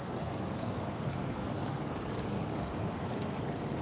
Ambiance Nature Night Cricket Calm Loop Stereo
Night Ambiance - Cricket, Calm - Loop
Gear : Sony PCM D100